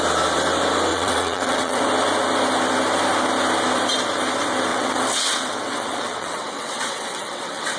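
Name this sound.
drilling rig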